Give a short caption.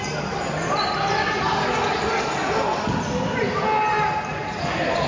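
Sounds of a box lacrosse game echoing in an arena: players' and spectators' voices, with knocks of the ball and sticks on the floor and boards.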